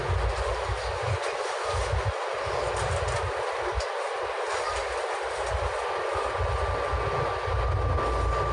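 Cabin ambience of a Sapporo streetcar A1100-series 'Sirius' low-floor tram standing still: a steady hum with a low rumble from the car's equipment. A steady high-pitched whine comes in about five and a half seconds in.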